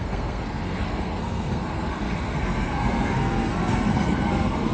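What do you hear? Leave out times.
Street traffic noise.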